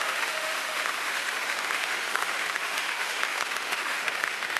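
Spectators in a sports hall applauding steadily as a badminton rally ends, a dense patter of many hands clapping.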